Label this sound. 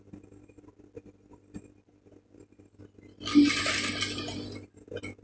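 sewing machine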